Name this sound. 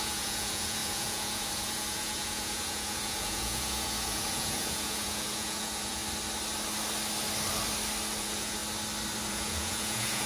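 pressure washer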